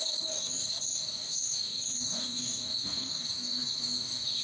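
Crickets chirping: a steady, high-pitched trill.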